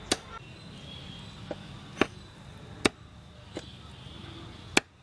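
Large knife chopping raw chicken on a wooden log chopping block: four loud, sharp chops at uneven spacing of about one to two seconds, with a couple of lighter knocks between them.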